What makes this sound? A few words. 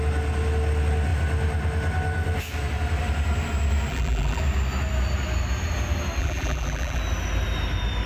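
freight train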